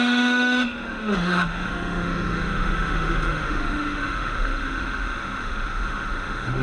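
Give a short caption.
Tuned Audi A5 3.0 TDI V6 diesel heard at its tailpipes under hard acceleration.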